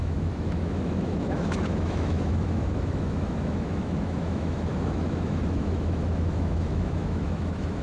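Sea surf washing against a stone breakwater, with wind buffeting the microphone as a steady low rumble. A brief, sharper sound stands out about two seconds in.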